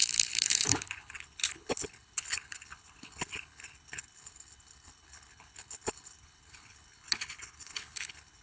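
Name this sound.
rustling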